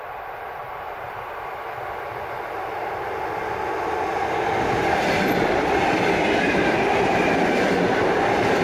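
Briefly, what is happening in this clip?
ЭП2Д electric multiple unit passing close by at speed, with the steady rolling noise of its wheels on the rails.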